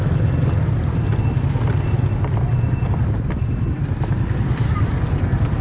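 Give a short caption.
Motor scooter engine running steadily at low speed, heard from the rider's seat, with short high beeps repeating now and then.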